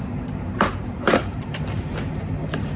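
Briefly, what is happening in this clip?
Cardboard product box being opened by hand: small clicks and scrapes from the flap.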